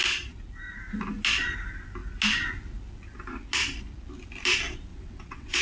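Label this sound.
handling noise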